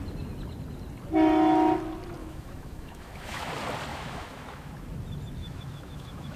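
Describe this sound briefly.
A SpaceX Starship prototype exploding on its test stand: a heavy, continuous low rumble that swells and eases several times.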